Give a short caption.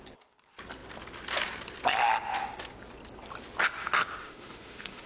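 Two men gagging and whimpering in disgust while chewing foul-tasting novelty candies, in short irregular bursts of retching noises and strained vocal sounds.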